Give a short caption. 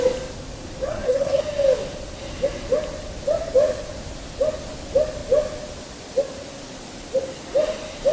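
A series of short hoots, many coming in pairs.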